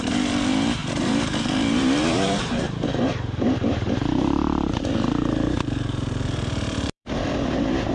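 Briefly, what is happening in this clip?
KTM EXC 300 TBI two-stroke enduro engine revving up and down as the bike is ridden over rough trail, with clattering from the bike.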